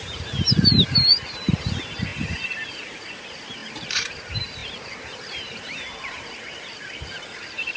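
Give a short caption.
Open savanna ambience with birds chirping and calling, and faint insect-like ticking.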